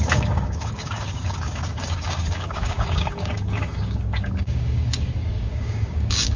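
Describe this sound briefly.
Engine oil pouring from the open drain plug of a 1.8 L Honda Civic engine into a plastic drain pan, a steady trickling stream.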